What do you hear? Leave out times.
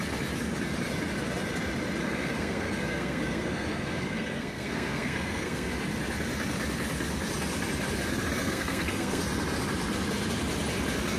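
Long freight train of open gondola wagons rolling past close by: the steady noise of many steel wheels running on the rails, just after the rear section of a 3ES5K electric locomotive has passed.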